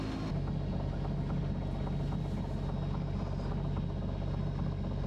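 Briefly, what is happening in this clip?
A sailboat's Vetus M3.29 inboard diesel engine running steadily under way.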